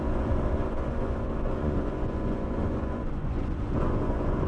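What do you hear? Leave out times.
Two-stroke motorcycle engine with a cut silencer, heard from the rider's seat as the bike accelerates.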